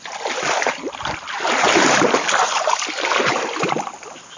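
Water sloshing and splashing in an irregular series as a person wades through floodwater.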